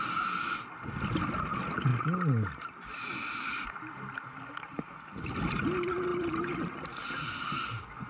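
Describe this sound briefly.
Scuba regulator breathing heard underwater.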